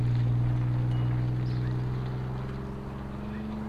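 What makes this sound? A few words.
SUV engine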